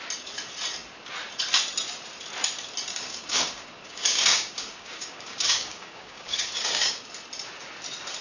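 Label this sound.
shackles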